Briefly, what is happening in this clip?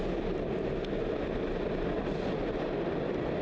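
New York City subway train running through a tunnel, heard from inside the car.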